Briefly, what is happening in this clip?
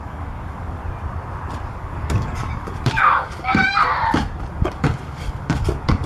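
A basketball bouncing on a concrete driveway.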